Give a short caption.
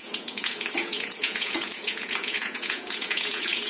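A tadka of chilies and curry leaves sizzling and crackling in hot oil in an iron kadhai, with a metal spoon scraping and knocking against the pan.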